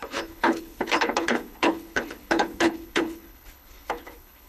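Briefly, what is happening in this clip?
Radiator mounting bolts being tightened.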